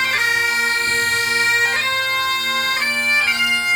vianden, castle, pipe organ corp
On the castle terrace. A pipe organ group from the Czech Republic playing during the annual medieval castle festival.
Vianden, Schloss, Dudelsackgruppe
Auf der Schlossterrasse. Eine Dudelsackgruppe aus der Tschechischen Republik spielt während des jährlichen Mittelalterfestes.
Vianden, château, groupe de joueurs de cornemuse
Sur la terrasse du château. Un groupe de joueurs de cornemuse tchèques joue pendant le festival médiéval annuel au château.
Project - Klangraum Our - topographic field recordings, sound objects and social ambiences
Vianden, Luxembourg, 12 August 2011